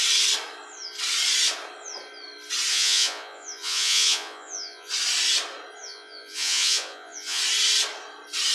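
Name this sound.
spray gun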